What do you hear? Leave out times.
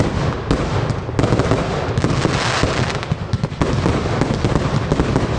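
Fireworks finale: a dense, continuous barrage of rapid launches and aerial bursts, bang after bang with no pause.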